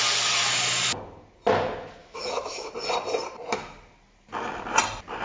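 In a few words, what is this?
belt grinder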